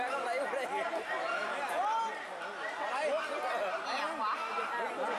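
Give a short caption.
Crowd of many voices shouting and chattering over one another without a break, cheering on long-boat racing crews.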